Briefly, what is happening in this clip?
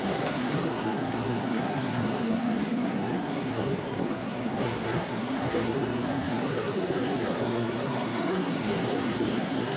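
Tokyo Metro Tozai Line commuter train pulling into the platform, its wheels rolling on the rails with a steady hum.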